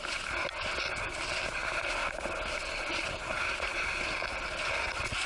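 Footsteps crunching on a thin layer of snow, irregular soft crunches with a sharper knock about half a second in, over a steady background noise.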